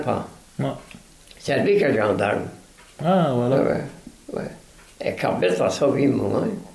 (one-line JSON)
{"title": "Floreffe, Belgique - Old man memories", "date": "2010-12-14 16:00:00", "description": "An old man memories : Florimond Marchal. He tells a friend, Bernard Sebille, his old remembrances about the local bells. This old kind guy lost his set of false teeth, it was hard for him to talk. He went to paradise on 2011, sebtember 3.", "latitude": "50.44", "longitude": "4.76", "altitude": "87", "timezone": "Europe/Brussels"}